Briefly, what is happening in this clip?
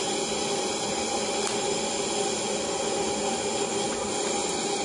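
Steady hiss and hum of a TIG welding arc from a Parkside PMPS 200 welder, running without a break.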